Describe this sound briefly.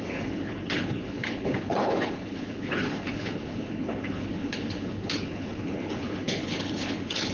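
Scattered knocks and clicks of tools and building materials being handled during partition work.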